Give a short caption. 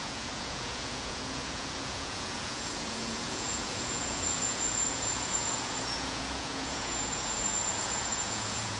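Steady rain on a wet street with road traffic: an even hiss of rain and wet tyres, with the low rumble of passing vehicles' engines coming and going.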